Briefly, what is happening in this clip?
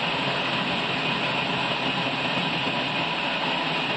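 Large log bandsaw sawmill running steadily: a constant, even machine noise from its motor, belt-driven wheels and blade.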